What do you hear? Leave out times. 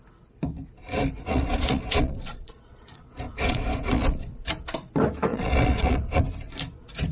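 Hand carving gouge and knife cutting and scraping soft cottonwood bark in short, irregular strokes, with a few brief pauses.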